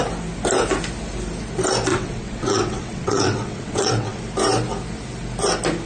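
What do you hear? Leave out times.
Scissors cutting through dress fabric on a table.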